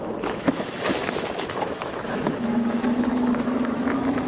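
Fat-tyre e-bike rolling over a leaf-covered forest path: steady tyre rumble with scattered crackles and knocks. A steady low hum from the bike sets in about two and a half seconds in.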